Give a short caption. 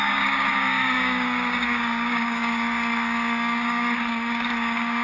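Sport motorcycle engine running hard through a racetrack lap, heard from a camera mounted on the bike. Its pitch rises and sinks repeatedly with throttle and gear changes, with a few quick drops, over a steady rushing noise.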